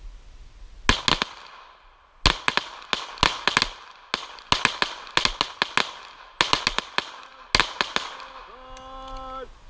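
Pistol shots fired in quick, irregular strings, about two dozen cracks in seven seconds, each with a short echo. Near the end, a brief steady tone lasts under a second.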